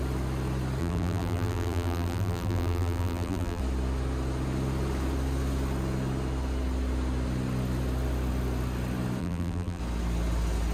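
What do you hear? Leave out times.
The twin radial engines of a Grumman Albatross running steadily as it comes in to land, heard from inside the cockpit.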